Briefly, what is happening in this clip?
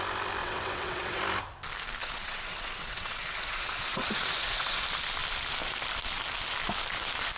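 Vegetables sizzling on a hot pan over a wood fire: a steady frying hiss with a few sharp clicks.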